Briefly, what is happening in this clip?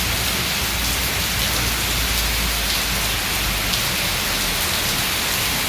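Torrential monsoon rain pouring steadily onto a lawn and paving, a dense, even hiss.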